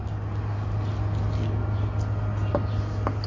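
A steady low background hum under faint outdoor ambience, with two soft clicks about two and a half seconds in.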